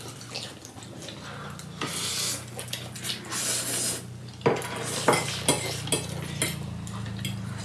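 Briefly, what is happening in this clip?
Eating noodles: chopsticks and forks clicking and scraping against plates and a bowl at irregular moments, with noodle slurping, over a faint steady low hum.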